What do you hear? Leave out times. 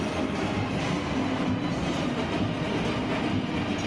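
A large steel orchestra playing loud and dense: massed steel pans over the steady clatter of the engine-room percussion.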